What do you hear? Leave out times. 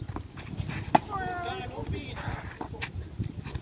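Tennis ball struck by rackets in a rally.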